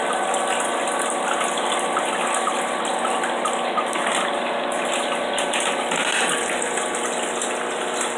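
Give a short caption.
Reef aquarium's circulation pumps and running water: a steady hum with a constant wash of moving water.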